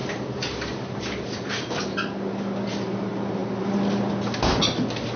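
Footsteps on a kitchen floor, about two a second, then one sharp knock near the end as the refrigerator door is handled, followed by a couple of small clicks.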